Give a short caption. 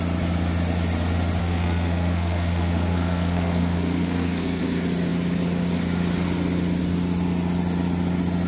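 Katolight 110 kVA generator set's engine running steadily at constant speed, with an even low hum, while the generator puts out voltage.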